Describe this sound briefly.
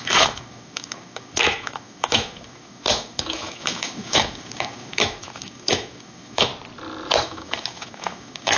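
Thick, stretchy slime being kneaded and pressed by fingers.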